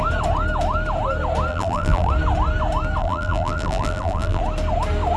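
Ambulance siren in a fast yelp, its pitch rising and falling about three times a second over a low rumble; the sweeps grow shorter near the end.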